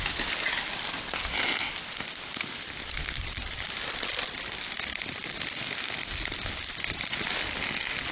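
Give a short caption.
Small fire of birch bark and split dry kindling crackling as it catches, with irregular sharp pops. Wooden kindling sticks knock and clatter as they are laid on the flames.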